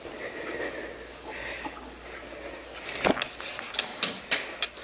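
A few sharp clicks and snaps from a spring-powered airsoft pistol being handled and fired. The loudest comes a little over three seconds in, and four more follow over the next second and a half.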